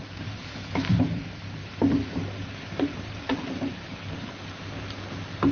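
Long beans and tempeh sizzling in a wok as a wooden spatula stirs them, with about five sharp knocks of the spatula against the pan.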